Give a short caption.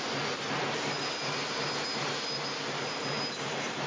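CNC laser cutting machine cutting sheet steel: a loud, steady hiss, with a thin high-pitched whine that switches on and off again and again.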